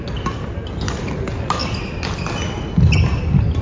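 Badminton rackets striking the shuttlecock, with sneakers squeaking on the wooden court floor. Several sharp hits and short squeaks, and a heavy footfall about three seconds in as a player lunges.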